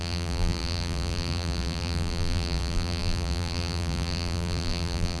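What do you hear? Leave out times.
Insects, crickets by their sound, chirring in a steady high pulsing drone over the even hiss of an old sermon recording.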